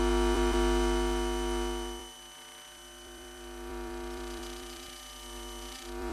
micro Elektrosluch 3+
Festival Bien urbain
Jérome Fino & Somaticae
5 June 2018, 16:00